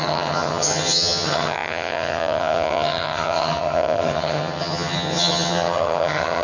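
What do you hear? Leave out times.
Basketball game in a gymnasium: the ball bouncing on the hardwood floor amid spectators' and players' voices and shouts, echoing in the large hall.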